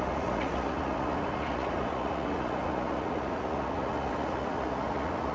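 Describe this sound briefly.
Airbus A319-111 airliner's CFM56 turbofan engines at takeoff thrust, a steady low rumbling noise heard from the ground as the jet climbs away, fading slightly.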